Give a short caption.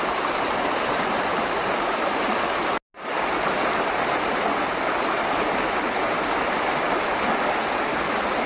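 Wümme river rapids: fast river water rushing and splashing in a steady, unbroken hiss.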